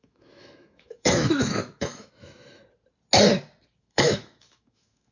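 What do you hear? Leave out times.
A woman with a hoarse voice coughing.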